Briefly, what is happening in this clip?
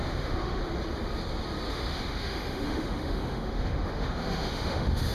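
CSX intermodal freight train's trailer-on-flatcar cars rolling past, a steady rumble of wheels on rail.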